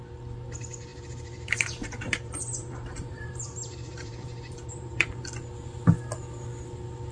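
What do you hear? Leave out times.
Small birds chirping now and then, short calls that sweep downward in pitch, over a steady low hum and scattered sharp clicks.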